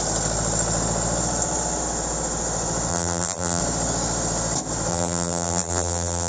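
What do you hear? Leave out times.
Diesel engine of a tracked crawler carrying an almond harvester, running steadily at working speed. The continuous almond dehusker clatters and hulled almonds rattle into the bin.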